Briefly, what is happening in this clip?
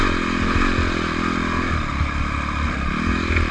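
Dirt bike engine revving up and down as it is ridden over a rough trail.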